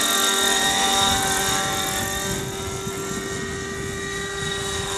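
Radio-controlled scale MD 500 model helicopter flying overhead: a steady, high whine of the engine and rotors, dipping slightly in pitch about halfway and growing a little fainter as it moves away.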